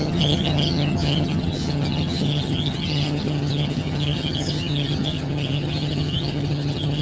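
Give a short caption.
Birds chirping repeatedly over the steady low drone of a distant diesel-hauled train, which fades away as the train moves off.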